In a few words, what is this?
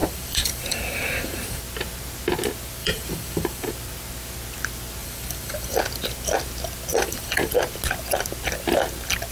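chewing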